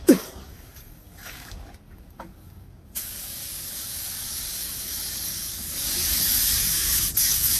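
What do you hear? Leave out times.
Paint spray gun hissing in repeated trigger pulls.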